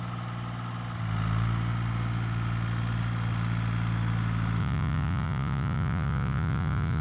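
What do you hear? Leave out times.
A farm machine's engine running steadily.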